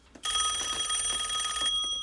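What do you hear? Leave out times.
Push-button desk telephone ringing.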